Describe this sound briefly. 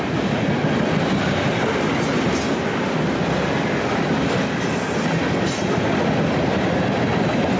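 Freight train of covered hopper cars rolling past, steel wheels clacking over the rail joints with a steady, loud rumble and rattle.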